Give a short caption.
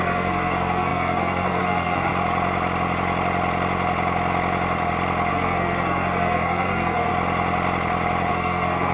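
Sport motorcycle engine being started.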